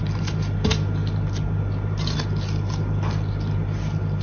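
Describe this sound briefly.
Pieces of fried lamb being laid by a plastic-gloved hand into a clay pot: soft rustles of the glove and light knocks of meat on the pot.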